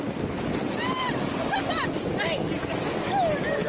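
Wind buffeting the microphone over lapping surf, with a few short, high-pitched voice calls rising and falling from about a second in.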